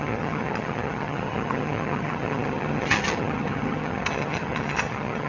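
Small metal clicks and taps as bolts are set into the bolt holes around the aluminium cover of an LPG reducer, a sharper click about two and a half seconds in and a few lighter ones a second or two later, over a steady background hum.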